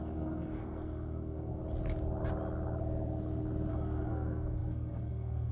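Boat motor running with a steady low hum, with a couple of light knocks a little after one and a half seconds in.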